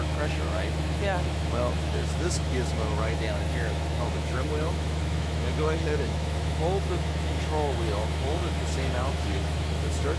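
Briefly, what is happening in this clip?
Light airplane's piston engine running at high power, a loud, steady drone heard inside the cabin.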